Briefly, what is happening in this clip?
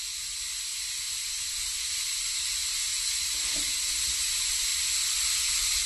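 Steady, high-pitched hiss that slowly grows louder, with no distinct events in it.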